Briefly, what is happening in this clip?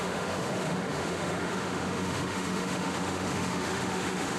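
Scania T164 580 truck's 16-litre V8 diesel running steadily at motorway speed, mixed with tyre and wind noise.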